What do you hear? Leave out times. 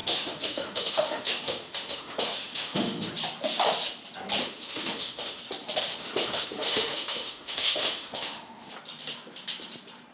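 A Greater Swiss Mountain Dog and a blue merle dog play-fighting: snarling, whimpering and yipping, with many quick scrabbling clicks and scuffles of claws and paws on a laminate floor.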